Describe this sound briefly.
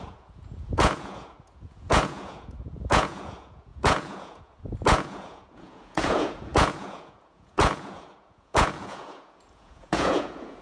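Glock 30 subcompact pistol in .45 ACP firing a string of single shots, each with a short ringing tail.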